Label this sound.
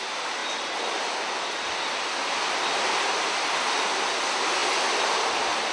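wind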